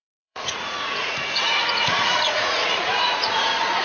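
After half a second of dead silence at an edit, basketball game sound in an arena: a basketball bouncing on the hardwood court over steady crowd noise, with short high squeaks scattered through it.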